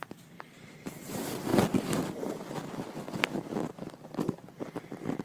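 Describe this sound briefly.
Rustling and handling noise as cotton T-shirts and their cardboard box are moved about, with scattered light knocks.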